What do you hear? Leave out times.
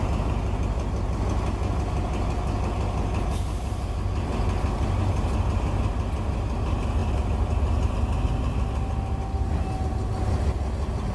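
Alsthom diesel locomotive's engine running steadily at idle.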